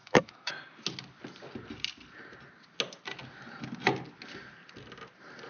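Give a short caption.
Hand pop-rivet gun setting rivets.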